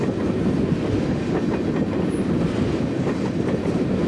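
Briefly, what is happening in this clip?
Freight train of tank cars rolling past at steady speed: a constant rumble of steel wheels on rail with a running clickety-clack.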